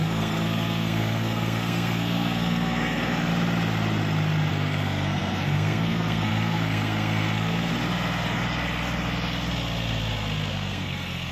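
John Deere 5050 tractor's diesel engine running hard at steady revs while its rear wheel spins and digs in loose sand. The engine note fades away near the end.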